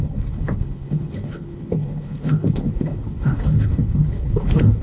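Water slapping and lapping against the hull of an anchored sailboat, with scattered small clicks and knocks.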